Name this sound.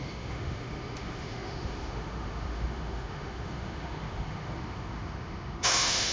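air release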